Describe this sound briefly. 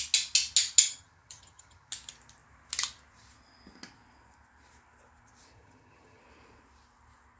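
Scattered light clicks and taps.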